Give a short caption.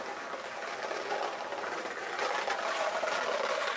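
Skateboard wheels rolling over paving stones.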